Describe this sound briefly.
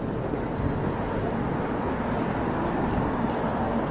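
Steady rumble of vehicle noise.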